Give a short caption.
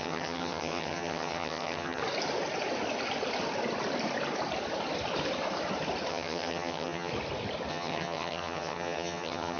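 River water rushing steadily over rocks through shallow rapids.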